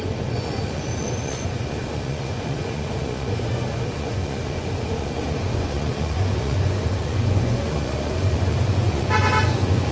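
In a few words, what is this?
bus engine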